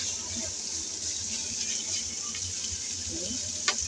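Carrots, onion and meat sizzling quietly in a nonstick frying pan, a steady hiss. One sharp click near the end.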